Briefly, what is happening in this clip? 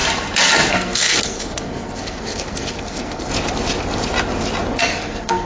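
Hand ratchet with a socket extension backing out the small, corroded brake dust shield screws on a front steering knuckle.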